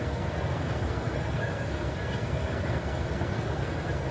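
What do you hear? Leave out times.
Steady low drone of running workshop machinery, with scattered sharp metallic clinks as steel truck leaf springs are handled and knock together.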